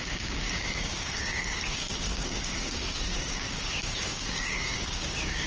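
Nature ambience: a steady patter of falling water with scattered small drip-like clicks, and short animal chirps recurring about once a second.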